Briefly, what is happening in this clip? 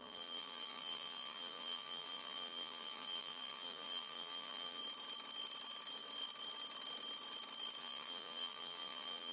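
Twin-bell alarm clock ringing without stopping, a steady high ring.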